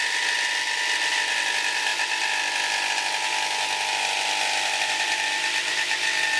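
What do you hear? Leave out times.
Mafell P1CC jigsaw running steadily as it cuts a circle through an MDF board on its circle guide.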